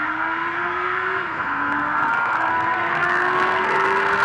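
Suzuki GSX-R 750 inline-four motorcycle engine accelerating hard, its pitch climbing, dipping at an upshift about one and a half seconds in, then climbing again until another shift at the very end. Wind noise on the helmet microphone grows with speed.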